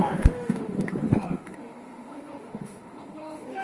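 Footballers shouting on the pitch, with two dull thuds about half a second and just over a second in. After that the shouting dies down to quieter open-air background, with one short held call near the end.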